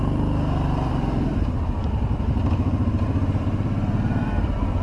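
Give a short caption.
Kawasaki Brute Force ATV's V-twin engine running under way, its pitch rising and falling a couple of times with the throttle.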